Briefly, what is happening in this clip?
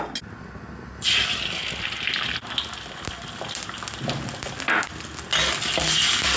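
Stir-frying in a wok.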